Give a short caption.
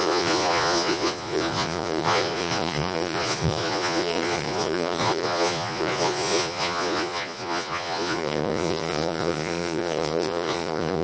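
Double-bladed paddle dipping and splashing as a sit-on-top kayak is paddled across open water.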